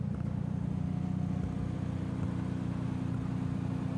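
Hyundai Elantra N's 2.0-litre turbocharged four-cylinder engine idling steadily.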